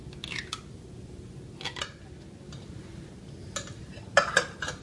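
Condensed cream of celery soup scraped from its can into a pot with a spatula, then cooked noodles tipped from a bowl into the pot: a few short, separate scraping and plopping sounds, the loudest cluster near the end.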